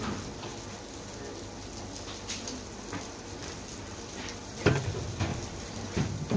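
Background noise of a kebab shop kitchen with scattered handling knocks. A sharp knock comes about five seconds in, then a few more short sounds.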